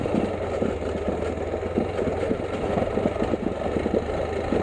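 Motorcycle engine running steadily at low speed over a rough gravel dirt road, with dense, uneven rattling and knocking from the bumpy surface.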